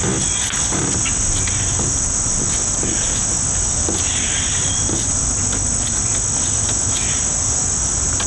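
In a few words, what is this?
ratchet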